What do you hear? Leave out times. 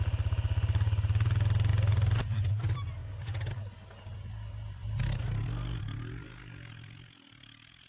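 2007 Yamaha Kodiak ATV engine running steadily under load as the quad pushes deep snow with its Warn plow blade.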